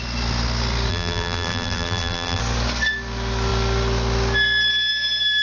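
John Deere compact excavator's diesel engine running under load while it digs. A high steady whine joins in near the end.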